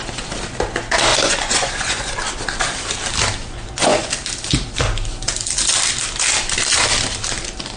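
Foil trading-card pack wrappers crinkling and tearing in the hands: a run of short, faint rustles.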